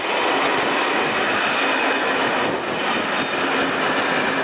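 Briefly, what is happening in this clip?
Electric passenger train running close by along the platform track: a steady, loud rush of wheels on rail and rolling stock.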